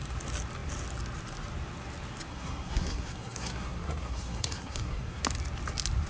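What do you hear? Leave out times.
Hands handling and strapping a battery pack onto an e-bike frame.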